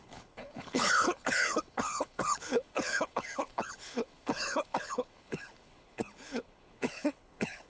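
A man coughing hard and repeatedly from inhaling marijuana smoke from a joint: a long fit of short coughs, close together at first, then further apart.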